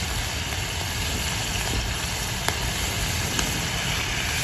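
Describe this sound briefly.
Bacon sizzling in a cast iron skillet: a steady frying hiss with a few sharp pops.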